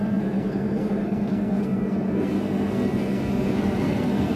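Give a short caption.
A boat's engines running with a steady low drone, heard from on board.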